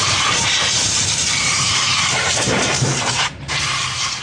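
Hand-pumped pressure sprayer jetting liquid from its wand onto an exposed motorcycle engine, a steady hiss. It breaks off briefly about three and a half seconds in, resumes, and stops near the end.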